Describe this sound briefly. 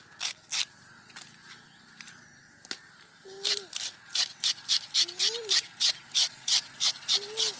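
Fish scaler scraping the scales off a whole fish on a stone block.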